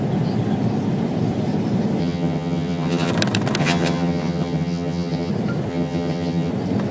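Steady low drone of an airliner in flight on its descent, heard inside the passenger cabin: engine and airflow noise at an even level. A few faint clicks come about three to four seconds in and once more near the end.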